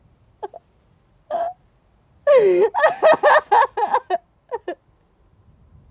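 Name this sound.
human voice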